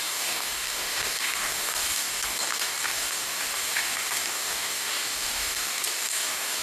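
Kittens eating dry cat kibble: faint, scattered crisp clicks and crunches over a steady low hiss, with a cluster of louder clicks about two and a half seconds in.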